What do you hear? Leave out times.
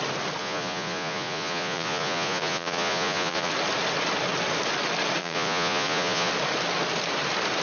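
Rain beating steadily on a vehicle's roof and windows, heard from inside the cab as a dense hiss of many small hits.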